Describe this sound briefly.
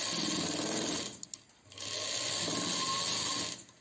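Sewing machine stitching fabric in three runs.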